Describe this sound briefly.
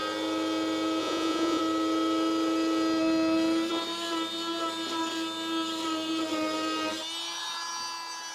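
Fein MultiMaster oscillating multi-tool running with a steady high hum.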